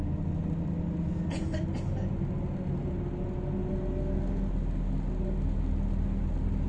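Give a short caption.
Inside a moving MAZ-103T trolleybus: a steady low hum and rumble of the running trolleybus.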